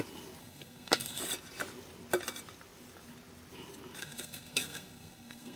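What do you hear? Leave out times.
Fingers crumbling fried mackerel tuna meat over an enamel plate: faint crumbling with a few scattered sharp clicks against the plate.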